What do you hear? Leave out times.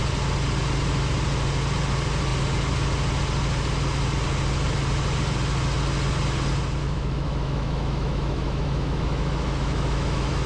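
Helicopter in flight: a loud, steady drone of engine and rotors with a strong low hum under an even hiss.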